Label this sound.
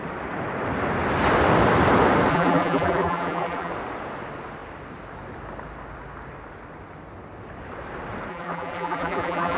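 ocean waves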